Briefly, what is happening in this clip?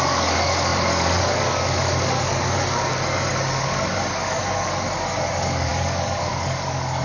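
Kubota M5000 tractor's diesel engine running steadily and loud while it works, pushing dirt with its front blade.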